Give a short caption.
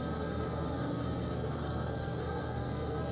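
Flatbed tow truck running steadily while its winch pulls a car up the tilted bed.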